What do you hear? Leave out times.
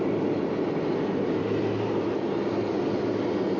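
Radio-controlled model Scania trucks running, a steady, low engine-like drone with a slight rumble.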